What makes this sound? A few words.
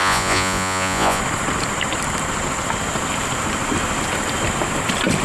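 water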